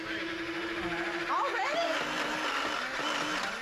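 A toy blaster's small electric motor whirring steadily for almost two seconds, stopping just before halfway, with players' voices and shouts around it.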